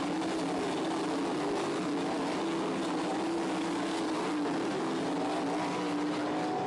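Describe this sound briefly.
A pack of winged sprint cars racing on a dirt oval. Their V8 engines run loud and continuously, the pitch rising and falling as the drivers get on and off the throttle through the turns.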